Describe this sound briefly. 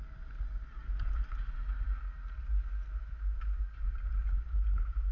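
Wind buffeting the microphone of a body-worn action camera as the skier glides over snow: a loud, steady low rumble with a steady higher hiss above it.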